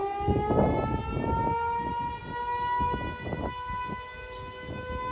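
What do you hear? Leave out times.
Electromechanical outdoor warning siren sounding its noon blast.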